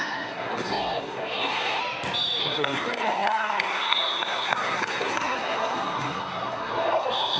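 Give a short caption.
Echoing gymnasium crowd noise during and after a volleyball rally: players and spectators shouting and cheering, with the thud of the ball being hit.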